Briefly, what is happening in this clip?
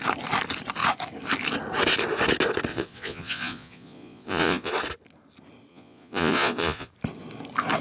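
Crunchy bites and chewing of a freshly deep-fried, cheese-filled rolled pork cutlet, its fried breadcrumb crust crackling, picked up close.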